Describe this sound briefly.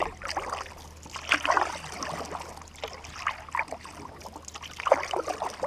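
Canoe paddle strokes in calm water.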